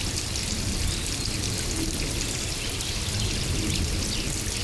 artificial pond, gutter
recorded june 1, 2008 - project: "hasenbrot - a private sound diary"